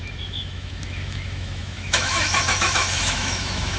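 Ford F-150 pickup's engine running at idle with a steady low hum. A broader rush of engine noise joins about two seconds in.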